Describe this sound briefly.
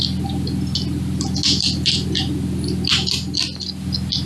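Spotted skunk chewing and smacking on cat food.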